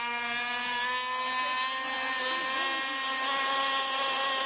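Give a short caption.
Electric RC racing boats running flat out: a high-pitched motor and propeller whine that wavers up and down in pitch as the boats turn, with a sweeping rise and fall each time one passes close.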